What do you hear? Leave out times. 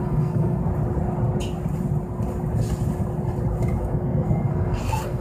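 Steady low rumble and a constant hum inside a standing Mo 780 tram, as cars pass close by outside.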